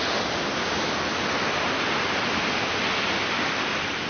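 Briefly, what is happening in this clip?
Ocean surf: waves breaking and washing up a sandy beach in a steady rushing noise that swells and eases with each wave, with a few quieter spells between.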